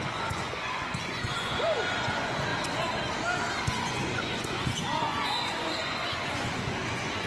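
Volleyballs being struck and bouncing in a large, echoing sports hall with many courts in play, many short hits overlapping, over a steady din of players' and spectators' voices.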